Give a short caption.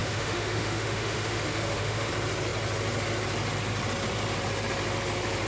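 MTZ-50 tractor's four-cylinder diesel engine running at a steady speed, heard from inside the cab while mowing with a ZTR-165 rotary drum mower. The sound stays even throughout, with no change in engine speed.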